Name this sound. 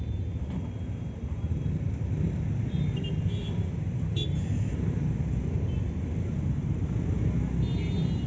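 road traffic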